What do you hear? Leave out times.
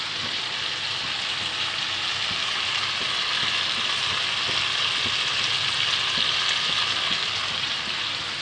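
Minced-meat kofta balls shallow-frying in oil in a pan, a steady sizzle.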